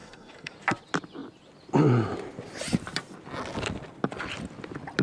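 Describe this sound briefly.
Feeder rod and tackle being handled and cast.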